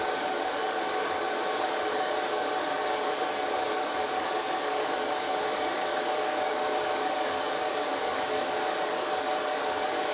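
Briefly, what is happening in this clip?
HP ProLiant DL380 G3 rack server's cooling fans running: a steady whir of moving air with a few high, steady whining tones in it, unchanging throughout.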